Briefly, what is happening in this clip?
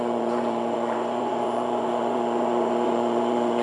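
Microwave oven running with a steady hum.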